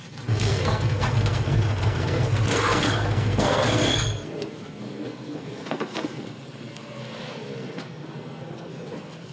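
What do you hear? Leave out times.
Pit-stop work on a V8 Supercar: pneumatic wheel guns firing in short whining bursts, with race-car engine noise loud in two stretches.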